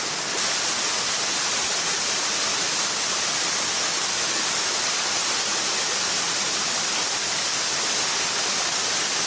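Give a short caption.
Waterfall pouring down a rock face into a shallow, stony stream, with the water rushing over the rocks below: a steady, unbroken rush of water with a bright hiss.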